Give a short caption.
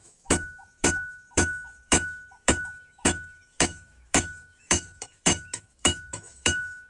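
Hand hammer forging a red-hot steel knife blade on a railway-rail anvil.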